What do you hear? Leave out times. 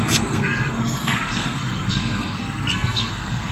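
Birds chirping: scattered short, high chirps and quick falling calls over a steady outdoor background hiss.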